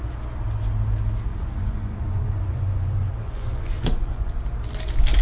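Trading cards being handled, with a click about three and a half seconds in and a loud thump about five seconds in, over a steady low rumble.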